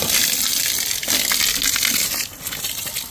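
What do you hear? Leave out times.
Water gushing from a hose and splashing onto sand and cinder blocks.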